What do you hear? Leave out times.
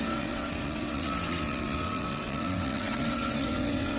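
Small petrol engine of a brush cutter (grass trimmer) running steadily at working throttle.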